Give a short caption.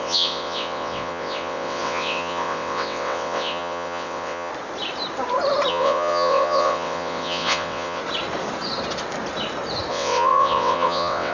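Domestic hens calling while they feed.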